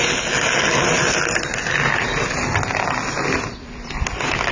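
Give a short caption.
Hand-cranked drum carder carding Leonberger dog undercoat: a steady brushing, rasping noise as the drums turn and their wire teeth work the fibre.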